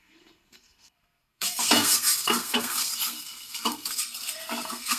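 A utensil scraping and rubbing around the inside of a non-stick frying pan in a run of uneven strokes, greasing the pan between crepes. The strokes start about one and a half seconds in, after a short near-silent gap.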